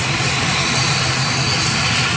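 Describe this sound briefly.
ATR 72-600 turboprop's Pratt & Whitney PW127M engines running as the aircraft taxis, a steady propeller drone over a continuous hiss.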